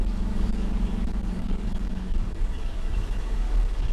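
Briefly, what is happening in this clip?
Steady in-cabin drone of a Toyota HiAce Commuter van on the move: engine hum over a low tyre-and-road rumble.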